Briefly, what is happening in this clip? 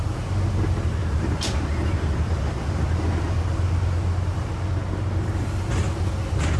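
Double-decker bus driving, heard from inside on the upper deck: a steady low engine drone over road noise.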